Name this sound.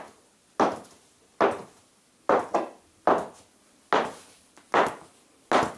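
high heels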